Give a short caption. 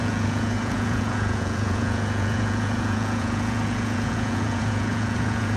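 Off-road vehicle's engine running at a steady, even speed: a constant low hum that holds one pitch throughout.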